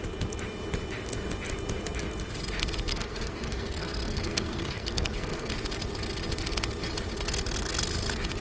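A small wooden part being hand-sanded with sandpaper: quick, scratchy rubbing strokes with scattered clicks. The strokes get denser and louder about two seconds in and stop just before the end.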